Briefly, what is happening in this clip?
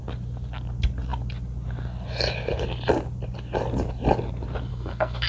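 Close-up eating sounds of a person taking spoonfuls of green-onion yukgaejang: wet chewing and crunching with small mouth clicks.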